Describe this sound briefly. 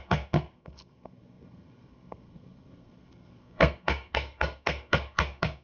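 Light, rapid mallet taps on a chisel ground to a 17-degree bevel, chopping dovetail waste in soft northern white pine.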